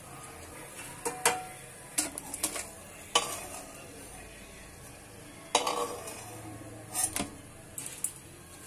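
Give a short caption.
Metal utensil clinking and knocking against a steel kadhai and plate in a string of separate strikes as fried dried red chillies are lifted out of the oil.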